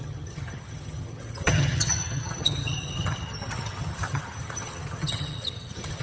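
Sports-hall sounds between table tennis shots: a sudden loud thud about one and a half seconds in, then scattered clicks and short high squeaks like shoes on the hall floor, with some voices.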